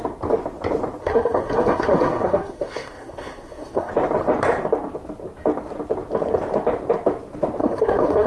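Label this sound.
ratchet wrench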